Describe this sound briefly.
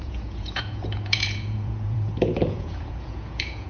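Scattered light metallic clicks and scrapes of gun parts being handled as the trigger group is worked out of an AR-15-style carbine's lower receiver.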